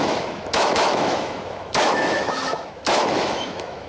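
Three loud pistol shots about a second apart, each trailing off over roughly a second, fired by a competitor shooting a USPSA stage.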